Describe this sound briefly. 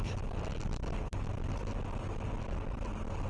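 Steady road and engine noise of a car driving at highway speed, heard inside the car's cabin: a heavy low rumble with a steady hum.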